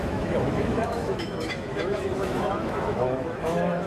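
Several people talking at once in a café, with short clinks of tableware now and then.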